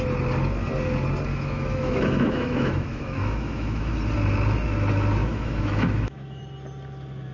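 Backhoe loader's diesel engine running hard while it digs, with a couple of metal clanks. About six seconds in it cuts off abruptly to a quieter, steady engine hum.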